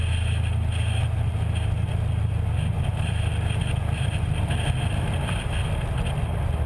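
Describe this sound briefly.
A small boat's motor running steadily under way, heard from the bow along with a rush of water and wind.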